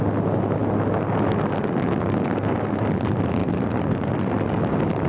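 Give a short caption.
Electric fan running with its airflow blowing straight onto the microphone: a loud, steady rushing that sounds like an airplane, over a constant low motor hum.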